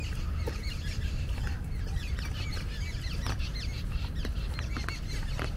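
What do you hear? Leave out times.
A flock of parrots and other birds calling at once, a steady chatter of short squawks and chirps, with scattered taps of rain on an umbrella over a steady low rumble.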